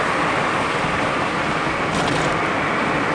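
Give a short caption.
Steady car noise heard from inside the moving car's cabin: engine and road noise.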